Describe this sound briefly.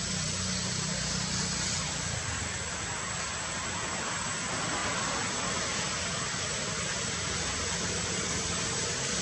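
Steady outdoor background noise: a low rumble under an even hiss.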